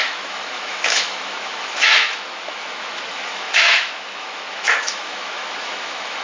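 Kitchen knife chopping raw carrots into chunks on a chopping board: five crisp chops, spaced about a second apart.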